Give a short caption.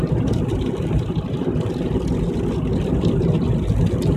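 Car driving along a road: steady engine and tyre rumble, swelling briefly a few times.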